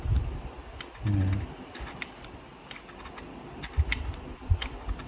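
Scattered light clicks and taps of hard plastic and metal pistol parts being handled at close range, a few a second, from a disassembled airsoft Glock 17 slide and barrel.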